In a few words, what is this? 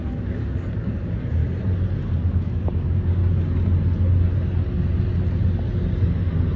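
street ambience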